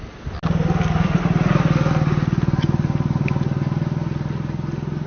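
Motorcycle engine running close by. It cuts in suddenly just under a second in with a fast, even pulse and a low hum, then slowly fades.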